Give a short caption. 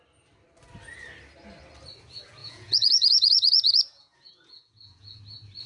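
Female mantenan gunung (a minivet) calling.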